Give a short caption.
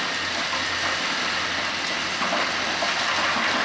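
Komatsu PC200 hydraulic excavator running with a steady low diesel hum while its bucket digs.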